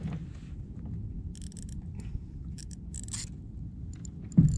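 Handling noise aboard a kayak as a freshly landed fish and jig are dealt with: short scratchy scrapes and rustles in the middle, then a single loud knock near the end, over a steady low rumble.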